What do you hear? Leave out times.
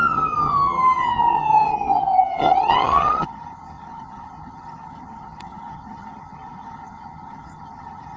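Emergency vehicle siren wailing: its pitch slides slowly down.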